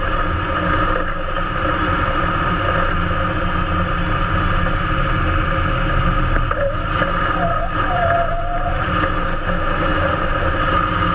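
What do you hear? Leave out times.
IMCA Modified race car's V8 engine running steadily, heard from inside the open cockpit as the car drives slowly off the track into the pits.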